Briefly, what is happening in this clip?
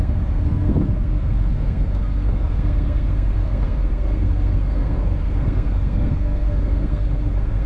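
Vehicle rumbling slowly along a rough gravel road: a steady low engine and tyre rumble with small knocks from stones and bumps.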